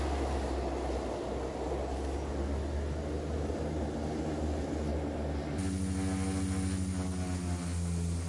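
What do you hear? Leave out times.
Floatplane's turboprop engines and propellers running loud through the cabin during a water landing and taxi.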